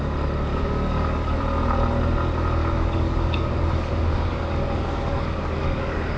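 Motorcycle engine running steadily at cruising speed, a low even drone with road noise.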